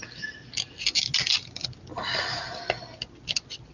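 Small pliers nipping the hard plastic edge of a PSA graded-card slab: a run of sharp clicks and snaps, several in quick succession about a second in, a short crunching scrape a little after two seconds, and more snips near the end.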